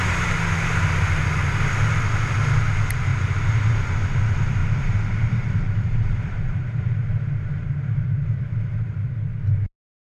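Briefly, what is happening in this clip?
Car engine running at low revs under wind and road noise on an outside, hood-level microphone.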